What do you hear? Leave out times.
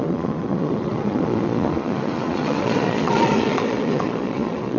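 Road traffic going by on a city street.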